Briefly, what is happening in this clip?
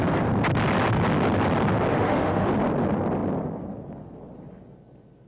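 Dynamite charges detonating a dud 250-pound high-explosive bomb.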